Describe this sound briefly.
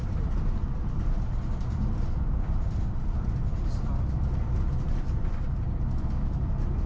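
Steady drone of a Volvo B9TL double-decker bus cruising at an even speed, heard from inside the cabin: engine and road noise with no gear changes or sudden events.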